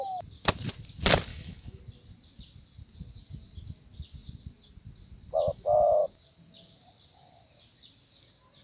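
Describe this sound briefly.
Spotted doves cooing.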